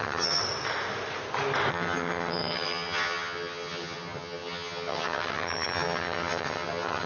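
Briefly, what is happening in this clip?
Table tennis ball clicking off bats and the table during play, a dozen or so sharp hits at uneven spacing, several with a short high ping, echoing in a large hall.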